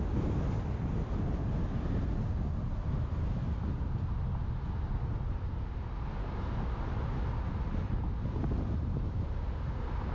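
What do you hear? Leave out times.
Car driving along the road.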